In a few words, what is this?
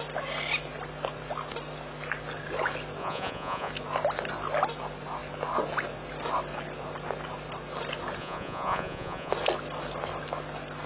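cricket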